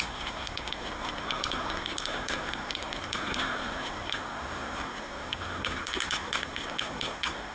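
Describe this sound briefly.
Small irregular clicks and taps of fingers handling a Daiwa 7HT baitcasting reel's side plate and screws during reassembly.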